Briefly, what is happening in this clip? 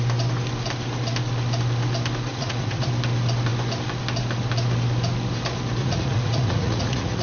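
Wax crayon scribbling on paper in quick short strokes: a stream of small, irregular scratchy ticks over a steady low hum.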